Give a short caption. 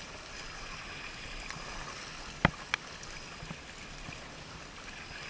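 Kayak paddling on a slow river: steady water noise from the paddle strokes, with low wind rumble on the microphone.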